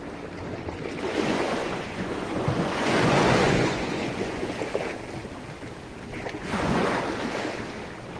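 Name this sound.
ocean waves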